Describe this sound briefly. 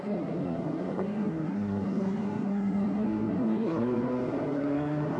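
McLaren MP4-12C's twin-turbo V8 accelerating.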